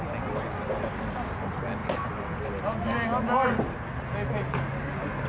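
A pitched baseball smacking into the catcher's mitt with one sharp pop about two seconds in. A short shouted call follows a second later, and there is a fainter click near five seconds, over steady open-air background noise.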